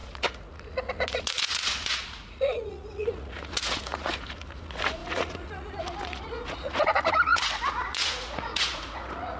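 Balloons bursting in a string of sharp, irregular pops as they are thrown and hit, with short shouts and laughter between them.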